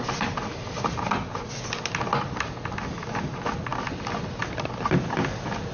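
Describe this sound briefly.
Hand screwdriver turning small screws into the tail of an RC plane, giving irregular light clicks and taps.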